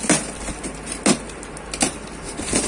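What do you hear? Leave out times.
Utility knife slicing through a taped cardboard box, with the cardboard torn and flaps pulled back.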